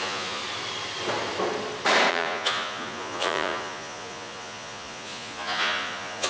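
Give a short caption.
Belovac E-Class vacuum forming machine working through its forming cycle: a run of sudden clunks and short hissing bursts that fade quickly.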